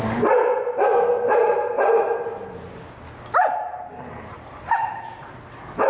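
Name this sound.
dog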